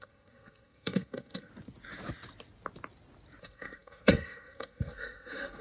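Plastic clicks and knocks of Lego Technic pieces as a loose wheel is handled and pushed back onto a Lego car, in irregular taps with one sharper knock about four seconds in.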